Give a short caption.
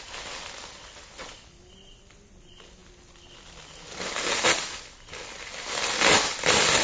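Plastic packaging bag crinkling and rustling as it is handled and pulled open.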